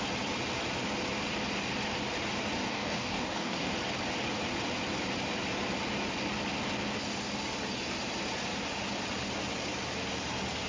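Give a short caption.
Band sawmill running steadily, its saw blade and drive making a continuous loud mechanical noise as it saws through a hard teak log.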